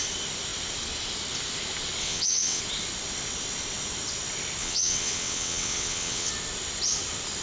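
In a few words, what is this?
insects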